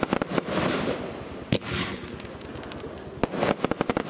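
Evolution Fireworks Mega Willows compound fireworks cake firing: clusters of sharp shot pops, one at the start, another near the middle and a quick run of several near the end, with swells of hissing from the bursting stars in between.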